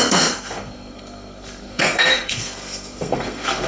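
Metal hand-mixer beaters knocked against a glass mixing bowl: two ringing clinks at the start, then after a short pause two sharper clatters about two seconds in, followed by softer scraping.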